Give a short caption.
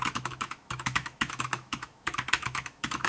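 Fast, continuous typing on a Keychron K4 keyboard with optical red switches: a dense run of keystroke clicks with a few short breaks.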